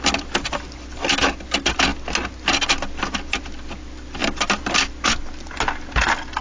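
Plastic filter cartridge of an Arctic Air personal evaporative cooler, fresh from the freezer, being pushed and worked down into its plastic housing: a run of irregular clicks, knocks and scrapes of hard plastic.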